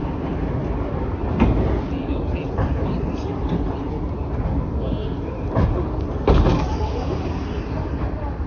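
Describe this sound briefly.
Running noise of a train moving slowly on the track: a steady low rumble with a few sharp clanks.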